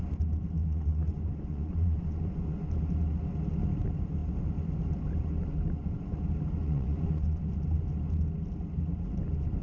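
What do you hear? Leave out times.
Steady low rumble of a ride along the road, a continuous low hum with noise above it.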